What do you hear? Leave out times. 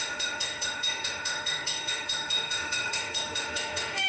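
Level-crossing warning bell ringing steadily throughout.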